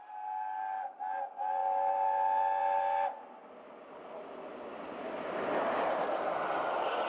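LNER Peppercorn A1 Pacific steam locomotive 60163 Tornado sounding its whistle in a long blast broken by two quick gaps, which stops about two and a half seconds in. The locomotive and its carriages then pass at speed with a rising rush of exhaust and wheels, loudest about five and a half seconds in.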